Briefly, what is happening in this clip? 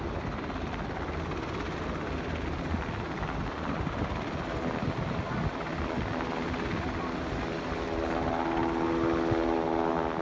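U.S. Coast Guard MH-60T Jayhawk helicopter hovering, its twin turboshaft engines and rotor giving a steady, loud drone with a constant set of tones.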